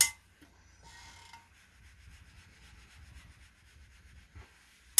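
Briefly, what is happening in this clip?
Heavy industrial steam iron pressing iron-on interfacing onto fabric: quiet rubbing.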